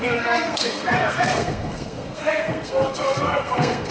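Men's voices calling out around a boxing ring, with dull thuds of the fighters' feet on the ring canvas and one sharp smack a little under a second in.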